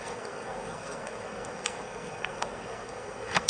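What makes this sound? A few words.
spoon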